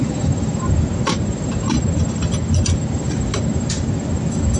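Metal tool on a tin can, prying the lid off: a few sharp metallic clicks and taps, the clearest about one and two seconds in, with smaller ticks after.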